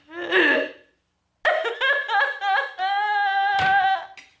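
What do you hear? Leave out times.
A woman sobbing.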